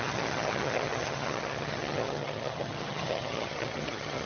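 Sea waves washing against a rocky shore, with wind, a steady even rush of noise.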